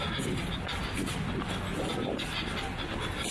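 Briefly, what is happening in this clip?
A runner breathing hard close to the microphone while running, with the irregular footfalls of many runners on pavement.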